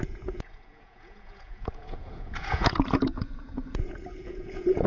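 Swimming-pool water heard with the camera under the surface: sloshing and bubbling, with a burst of splashing right at the start and another about two and a half seconds in, and a few sharp knocks between.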